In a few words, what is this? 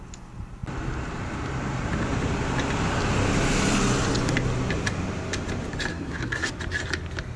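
vehicle engine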